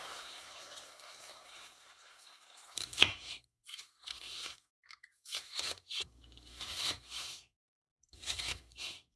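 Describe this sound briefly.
Knife cutting frozen green onions on a wooden cutting board.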